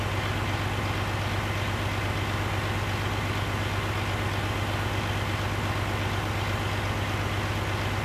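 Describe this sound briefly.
A 2013 Detroit DD13 inline-six diesel engine running steadily at idle, holding an even speed with a strong low hum.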